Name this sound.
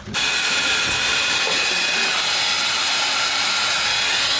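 dog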